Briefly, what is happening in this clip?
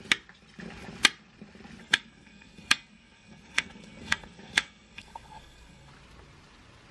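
Kitchen knife cutting a small peach into little pieces on a wooden board.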